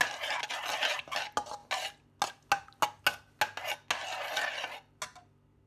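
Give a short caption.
Steel spoon stirring a thick sauce in a metal wok, scraping the pan and clinking against it over and over. A light knock comes first.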